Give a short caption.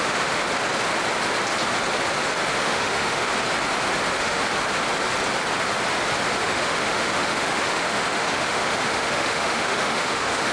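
Heavy rain pouring steadily, a constant even rushing hiss.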